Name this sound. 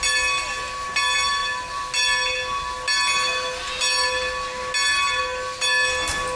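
locomotive bell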